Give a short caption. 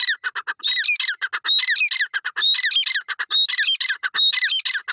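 Grey francolin calling.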